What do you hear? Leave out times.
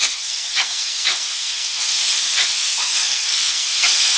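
Pork, bean sprouts and kimchi sizzling steadily on a hot steel teppan griddle, with the sharp clacks and scrapes of two metal spatulas tossing the food.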